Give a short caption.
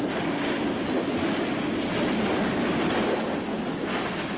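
Freight train of boxcars and tank cars rolling past: a steady rumble of steel wheels on rail, with repeated clickety-clack as the trucks cross rail joints.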